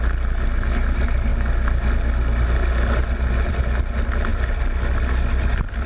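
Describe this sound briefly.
Rental go-kart engine running at speed around the track, a steady drone with a heavy low rumble, picked up by a camera mounted on the kart's front fairing.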